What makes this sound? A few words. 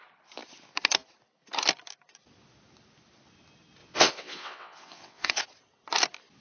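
rifle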